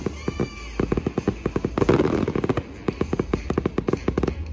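Fireworks going off in rapid salvos: a dense string of sharp bangs and crackles, heaviest about two seconds in, dying away near the end.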